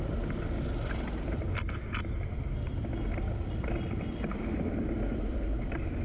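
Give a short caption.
Steady loud rumble of wind and road noise on the microphone of a camera riding a moving bicycle through city street traffic.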